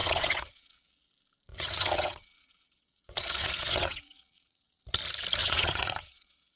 Sound effects > Objects / House appliances
Water Pour In Metal Bowl
Water pouring from a plastic watering can into a metal bowl. Recorded with Rode NTG5.
bowl, liquid, pour, pouring, water